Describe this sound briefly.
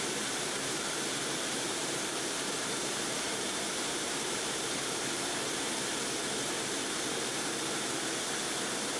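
Multi-blade granite block cutter running, its gang of large segmented circular saw blades cutting through a granite block. The noise is steady and even, with a few faint steady whining tones in it.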